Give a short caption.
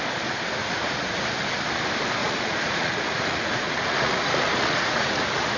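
Steady rush of a large, fast-flowing river.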